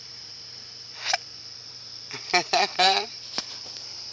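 Crickets chirring steadily, with a low steady hum underneath. A short voice sound comes about a second in, and a cluster of brief voice sounds near the middle.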